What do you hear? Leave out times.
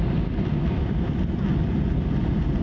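Steady low rumble of cabin noise inside an Airbus A320-family jet airliner in flight, the engines and rushing airflow heard from a window seat.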